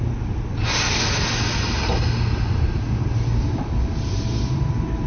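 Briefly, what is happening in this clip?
Tobu 9000-series electric train heard from inside a car.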